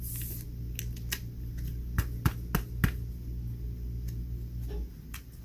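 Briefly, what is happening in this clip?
Light plastic clicks and ticks.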